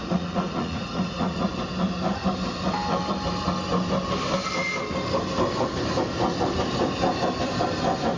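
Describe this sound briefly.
Saddle-tank steam locomotive working a train of coaches, its exhaust beating as it approaches.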